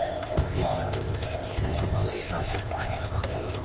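Crowd chatter: many people talking at once around an outdoor game, no single voice standing out, over a steady low rumble.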